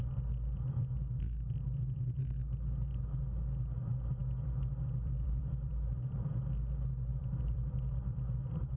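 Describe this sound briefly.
Steady, loud wind rumble on the microphone of an action camera mounted on a road bike moving at race speed, mixed with road noise from the tyres.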